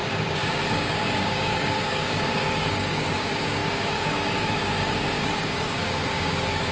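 Steady background noise in an Airbus A320 cockpit on the ground: an even rush of air with a faint, unchanging hum.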